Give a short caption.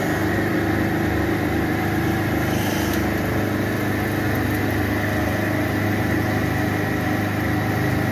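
Wool-carding machine running with a steady mechanical hum while wool is fed by hand into its rollers.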